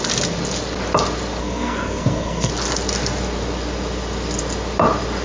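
Wooden pestle pounding pressure-cooked beef and chana dal in a wooden mortar: soft squishy mashing with two hard thuds, one about half a second in and one near the end. The meat is tender enough to mash into a paste easily.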